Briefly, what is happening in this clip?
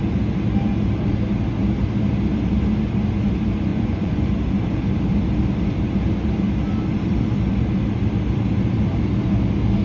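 Steady low drone inside a Boeing 787-9 cabin while the airliner taxis, its engines at low taxi power. There is an even hum over a broad rumble, with no build-up to takeoff thrust.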